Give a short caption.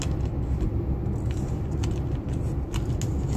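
Origami paper rustling and crinkling as it is folded and creased by hand, with many small sharp crackles throughout over a steady low background noise.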